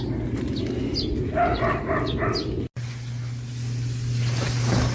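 Outdoor garden ambience of steady low background noise with faint, short high bird chirps. About one and a half seconds in, a distant animal calls three times in quick succession. The background changes abruptly about three seconds in, and there is a soft knock near the end.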